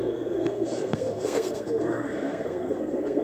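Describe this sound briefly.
A large flock of domestic pigeons cooing together in a dense, continuous chorus.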